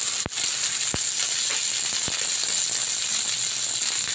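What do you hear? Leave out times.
Cubes of wagyu beef frying in their rendered fat on an electric griddle: a steady, hissing sizzle with a few sharp clicks now and then.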